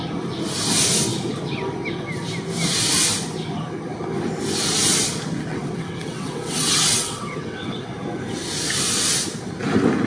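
A hissing noise that swells and fades about every two seconds, five times over, over a faint steady background.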